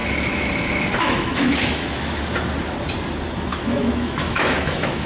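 Automatic placket setting machine with a single-needle sewing head: a steady hum with a high whine that stops about a second in, then a few sharp clicks and knocks from its mechanism as a shirt panel is loaded.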